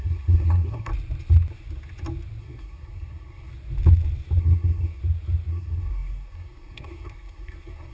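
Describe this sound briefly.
A Smaragd-class keelboat under way, heard from the bow: a low rumble of wind and water that swells and fades, with scattered knocks and clicks from the crew handling gear on the foredeck.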